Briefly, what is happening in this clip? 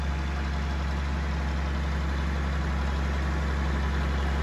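Massey Ferguson 1250 tractor's six-cylinder diesel engine running steadily under load while pulling a four-furrow reversible plough.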